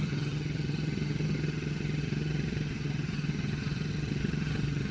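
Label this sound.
ATV engine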